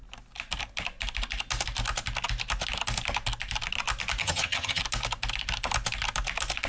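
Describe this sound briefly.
Typing on a Cherry G80-5000 split ergonomic keyboard with Cherry MX Brown tactile switches.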